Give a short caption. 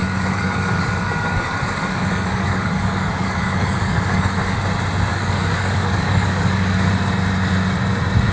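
Kubota DC-70 rice combine harvester's diesel engine running steadily as it harvests.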